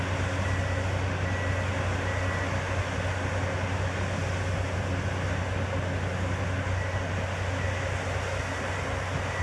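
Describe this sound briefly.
Heavy construction machinery, a piling rig and an excavator, running with a steady deep engine drone.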